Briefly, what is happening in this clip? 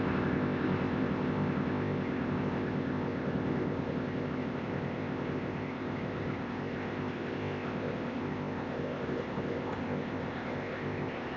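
Freight train rolling past at steady speed: the continuous rumble and clatter of its wagons' wheels on the rails.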